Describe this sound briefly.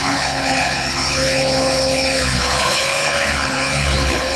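Nitro RC helicopter's glow engine and rotors running in low flight, the engine pitch wavering up and down as the throttle and rotor load change.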